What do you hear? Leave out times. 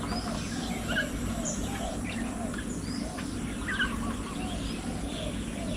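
Several wild birds calling and chirping over one another: quick high chirps and whistles, with strings of short lower notes, over a steady low background rumble.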